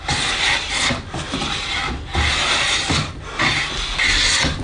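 Stanley Bedrock No. 608 jointer plane cutting shavings off the edge of a wooden board: a run of about six rasping strokes, each half a second to a second long, the loudest near the end.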